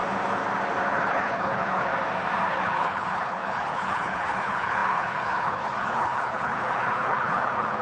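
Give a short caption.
Federal Signal Model 2 outdoor warning siren sounding its steady test wail.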